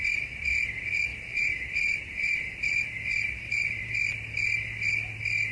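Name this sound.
cricket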